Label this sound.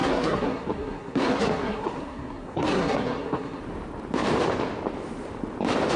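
fireworks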